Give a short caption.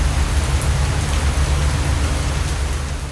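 Steady hiss of falling water, like rain, over a low steady hum.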